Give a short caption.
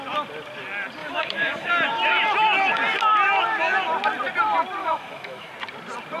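Several voices shouting across an open rugby field during play.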